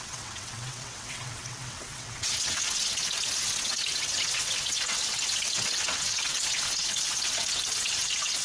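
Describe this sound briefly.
Spring rolls deep-frying in hot oil in a kadai: a light, steady sizzle with scattered pops.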